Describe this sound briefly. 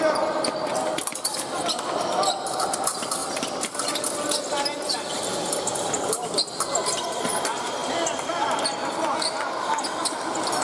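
Fencing footwork thudding on a metal piste and scattered sharp clicks of épée blades, over continuous chatter from many voices echoing in a large hall.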